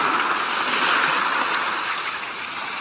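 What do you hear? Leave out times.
Sea waves washing in.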